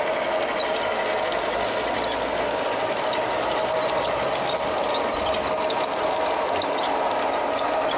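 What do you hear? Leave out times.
LGB garden-scale model container train running on a curve: the locomotive's electric drive hums steadily, working hard, while the two-axle container wagons give many short, high wheel squeaks.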